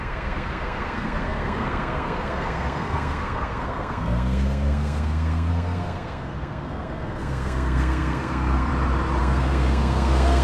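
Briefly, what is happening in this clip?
Road traffic: motor vehicle engines going by close at hand.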